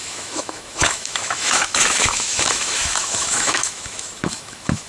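Handling noise: an irregular run of clicks, knocks and rustling starting about a second in, then two sharp knocks near the end.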